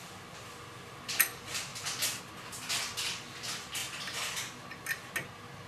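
Allen key working the set screw in the chrome wall bracket of a sunflower shower column, turned counterclockwise to loosen it: a run of light, irregular metal clicks and scrapes starting about one and a half seconds in.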